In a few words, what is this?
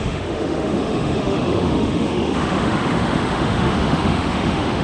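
river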